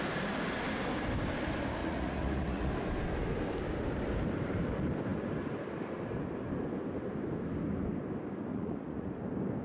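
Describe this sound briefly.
Lufthansa CRJ-900 regional jet's two rear-mounted turbofans passing low overhead on approach.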